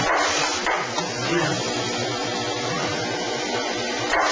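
Steady machine noise from an automated robotic screw-driving cell, with short bursts of hiss: two in the first second and two more near the end.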